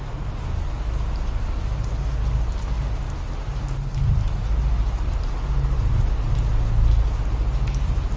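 Ambient recording of steady rain falling, an even hiss of drops with a low rumble underneath.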